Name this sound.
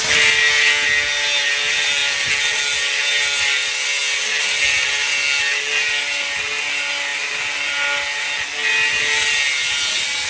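angle grinder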